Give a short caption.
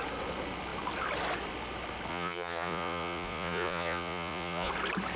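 Canoe paddle strokes in calm water.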